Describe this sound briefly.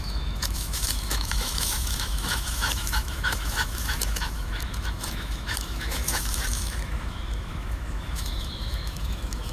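Outdoor ambience: a steady low wind rumble on the phone's microphone.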